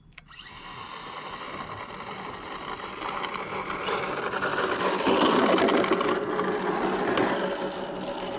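Electric RC car's brushless motor and drivetrain whirring as the car drives over asphalt, starting about half a second in, growing louder as it comes closer, peaking about halfway through and then easing off.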